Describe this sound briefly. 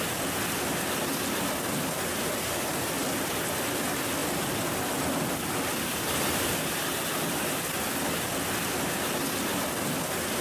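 Heavy rain falling steadily: a dense, even hiss that swells slightly a few times.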